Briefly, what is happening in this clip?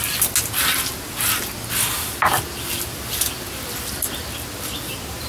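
A round stone pestle and fingers scraping crushed garlic paste together in a hollowed stone mortar. The scraping is soft, with a few sharp stone clicks.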